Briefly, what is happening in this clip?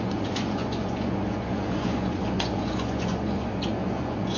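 Snack packets crinkling in hands and snacks being crunched and chewed, scattered irregular crackles over a steady low hum in the room.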